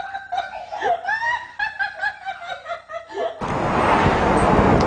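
High-pitched laughter in quick short bursts. About three-quarters of the way through it cuts off abruptly and a steady, louder rushing noise takes over.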